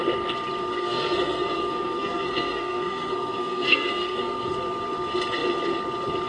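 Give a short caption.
African elephants drinking at a waterhole, their trunks sloshing and splashing in the water.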